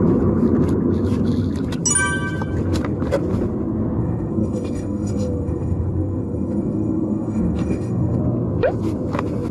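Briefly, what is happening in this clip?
Car driving, heard from inside the cabin: steady engine and tyre road noise.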